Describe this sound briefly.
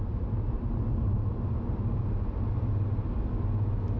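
Steady engine and tyre rumble of a car driving at road speed, heard inside the cabin.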